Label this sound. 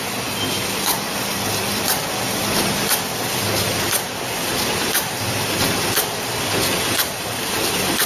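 bag making machine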